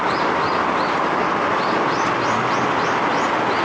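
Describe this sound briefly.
Steady hum of city road traffic that swells and eases as vehicles pass.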